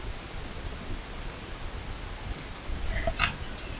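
A few faint computer mouse clicks, about four sharp ticks spaced irregularly, as files are downloaded and opened on the computer.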